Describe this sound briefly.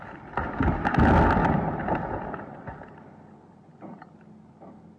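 A large cedar tree cracks and snaps.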